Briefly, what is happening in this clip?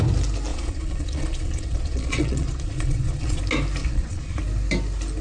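A metal spoon stirring and clinking against an aluminium pot as fried rui fish pieces are set into thick curry gravy, with scattered sharp clicks over the gravy's faint sizzle and a steady low hum.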